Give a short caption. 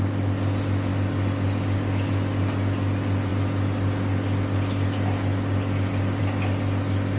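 Air stones bubbling in a large aquarium over a steady low hum from the tank's pump equipment, unchanging throughout.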